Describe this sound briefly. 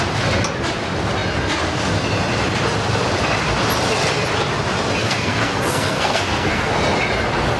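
Double-stack intermodal freight train's well cars rolling past: a steady rumble of steel wheels on rail, with scattered clicks of the wheels over rail joints.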